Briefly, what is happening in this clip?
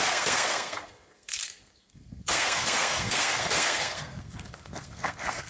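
Pistol fired in quick strings of shots with short pauses between strings, during a timed practical-shooting (IPSC-style) stage; each shot is sharp with a brief ring after it.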